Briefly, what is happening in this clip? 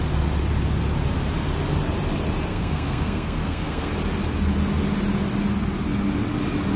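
Street traffic: motorcycles and cars passing close by with a steady engine rumble.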